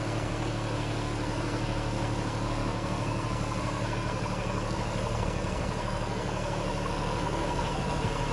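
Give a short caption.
Yanmar F6 compact tractor's diesel engine idling steadily.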